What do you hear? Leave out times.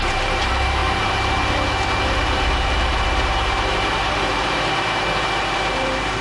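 Heavy diesel paving machinery running steadily close by: a Roadtec SB-2500 material transfer vehicle taking hot-mix asphalt from a dump truck. A deep engine rumble carries several steady higher tones.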